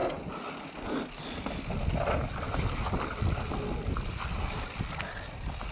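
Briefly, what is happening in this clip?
Mountain bike rolling over a rough trail: steady rattling and clicking from the chain and frame over tyre noise, with frequent small knocks.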